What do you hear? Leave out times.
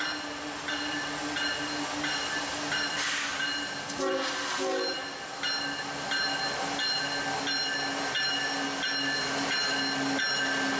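Approaching CSX freight train.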